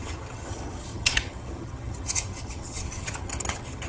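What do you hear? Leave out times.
Glossy paper pages of a comic book being turned by hand, rustling, with several sharp snaps as pages flip over.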